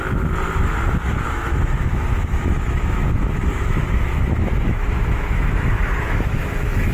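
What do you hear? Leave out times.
Steady rumble of wind and road noise from riding along a paved road.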